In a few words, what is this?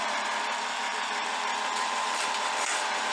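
computer fan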